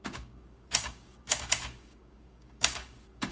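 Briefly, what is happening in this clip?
1955 Groma Kolibri manual portable typewriter typed slowly in capitals.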